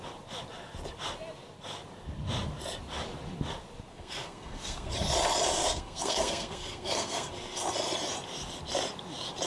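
People slurping steaming-hot noodles: a run of short, irregular slurps, the loudest and longest about five seconds in.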